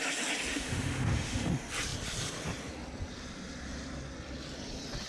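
A garden-hose shower nozzle sprays water against the inside of a plastic cooler box, making a steady hiss and splash. There are some low bumps about a second in. The high part of the hiss thins out about three seconds in.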